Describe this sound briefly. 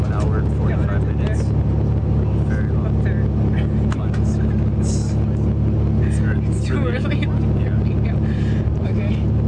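Steady low drone of a coach bus's engine and road noise heard from inside the passenger cabin, unchanging throughout, with voices talking quietly over it.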